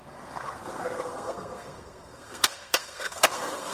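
Skateboard wheels rolling on asphalt, the rolling noise building over the first second, then three sharp clacks of the board a little over halfway through.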